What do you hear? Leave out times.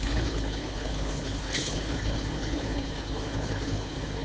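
Cat 304 mini excavator's diesel engine running steadily.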